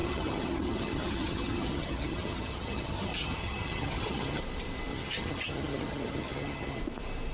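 Steady rumble inside an Indian Railways AC two-tier sleeper coach, with a few short sharp clicks about three and five seconds in.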